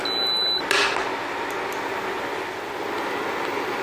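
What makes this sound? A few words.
induction cooktop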